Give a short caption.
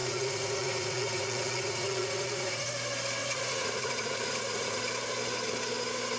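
Large bandsaw running steadily while its blade cuts a round bowl blank out of a bark-on ash half-log, the tone of the cut changing a few times as the log is turned around the circle.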